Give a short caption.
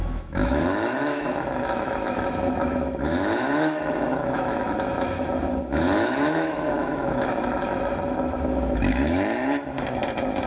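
BMW 428i coupe's turbocharged four-cylinder engine revved again and again through an Armytrix valved exhaust, each blip rising and falling in pitch.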